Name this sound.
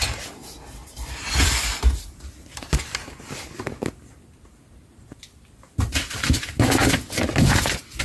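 model car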